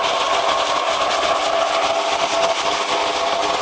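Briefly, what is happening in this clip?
Hazelnut thresher (patoz) running steadily, its machine hum under the loud rushing rattle of hazelnuts and husks being sucked up through its suction hose and threshed.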